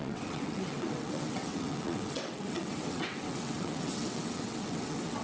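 Kitchen cooking sounds: a steady frying hiss with several sharp metal knocks and clicks of a utensil against cookware.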